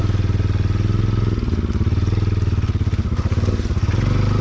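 Motorcycle engine running at low revs as the bike creeps over a rough dirt road. About one and a half seconds in, the engine note turns uneven and pulsing, then evens out again near the end.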